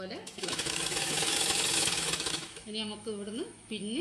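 Domestic sewing machine running a short burst of stitching: a rapid, even clatter that starts about half a second in and stops after about two seconds.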